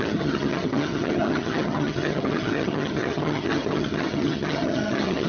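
Battle ropes and a jump rope slapping a gym mat in a fast, steady, rhythmic clatter.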